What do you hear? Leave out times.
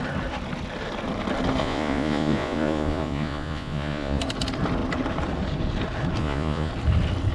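Mountain bike ridden fast on a dirt singletrack: knobby tyres rolling over the trail with a steady hum, the bike rattling and knocking over bumps, and wind buffeting the microphone.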